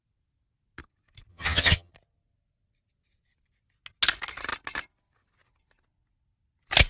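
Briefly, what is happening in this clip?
Handgun magazine being loaded and clicked into place.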